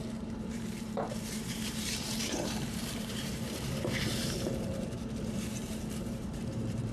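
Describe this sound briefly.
A pastry brush and plastic-gloved hands working a chicken wing in a stainless steel mixing bowl: soft rustling and brushing.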